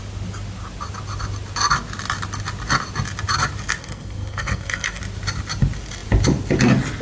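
Kitchen knife cutting a red bell pepper on a plastic cutting board: a string of faint, crisp cuts and clicks starting about one and a half seconds in, with a few duller knocks of the blade on the board near the end.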